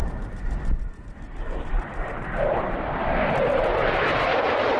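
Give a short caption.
Twin RD-33 turbofan engines of a MiG-29 fighter jet in a display flight: loud continuous jet noise that swells and fades as the aircraft banks and turns, with sweeping rises and falls in tone.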